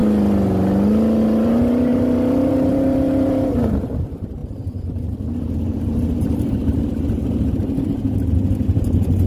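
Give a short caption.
Off-road vehicle engine idling.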